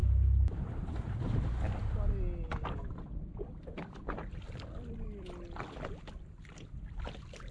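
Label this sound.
wind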